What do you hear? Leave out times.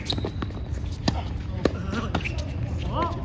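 Tennis ball struck by rackets and bouncing on a hard court during a doubles rally: a series of sharp pops at irregular intervals.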